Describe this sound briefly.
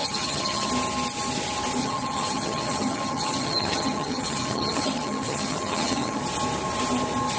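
Automatic servo-driven multi-colour screen printing machine for plastic cosmetic tubes running, a steady mechanical hum with two constant tones over a regular pulsing beat of its printing cycle.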